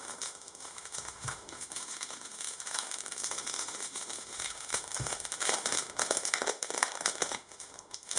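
Clear plastic wrapping crinkling as it is pulled off a puzzle cube by hand, a dense crackle that grows louder over the last couple of seconds.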